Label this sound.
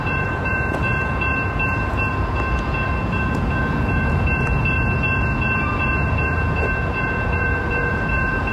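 train horn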